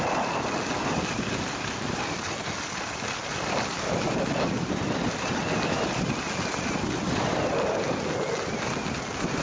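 Skis sliding over groomed snow in a steady run downhill, with wind buffeting the handheld camcorder's microphone.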